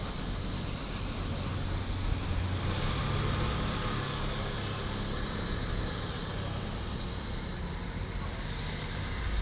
湖西村, Huxi Township - In the street
In the street, Traffic Sound, next to the convenience store